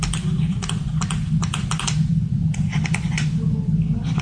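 Pen stylus tip tapping and clicking on a tablet screen while handwriting a word, a quick irregular run of light clicks over a low steady hum.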